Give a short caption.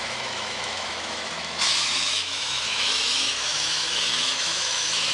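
Fórmula Truck diesel race-truck engines running loud, swelling and fading in several long waves, with high whines that slide down in pitch.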